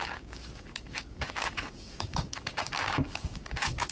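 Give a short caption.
Layers of a large 8x8x8 Rubik's cube being turned by hand.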